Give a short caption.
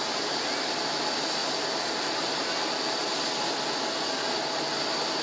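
Jet airliner engines running steadily: an even rushing noise with a faint high whine held on top.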